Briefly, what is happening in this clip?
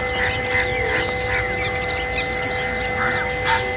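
Wild birds calling in a busy chorus: many short chirps, whistles and quick rising notes from several birds at once, over a steady drone of held tones.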